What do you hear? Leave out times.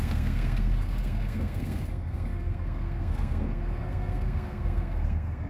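Scania DC09 five-cylinder diesel engine of an articulated city bus running at a standstill, heard from inside the passenger cabin as a steady low rumble.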